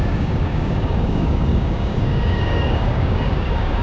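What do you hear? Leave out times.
Off-road vehicle driving on a rough road after the asphalt has run out: a steady rumble of tyres and engine, with a faint whine rising slightly in pitch.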